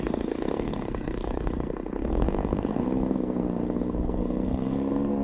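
Twin-cylinder two-stroke gas engine (DLE-40) of a large RC Cessna 182 model running on the runway, its pitch climbing steadily from about three seconds in as the throttle opens.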